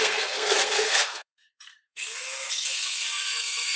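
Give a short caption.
Metalworking tool sounds in a series of cuts.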